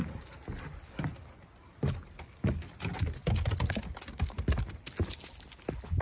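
Footsteps on weathered wooden boardwalk planks: a run of knocking steps with low thumps, starting about one and a half seconds in.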